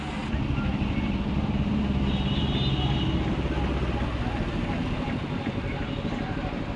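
Motorcycle engines running at low speed as the bikes ride through standing floodwater. A brief high-pitched beep sounds right at the start and another about two and a half seconds in.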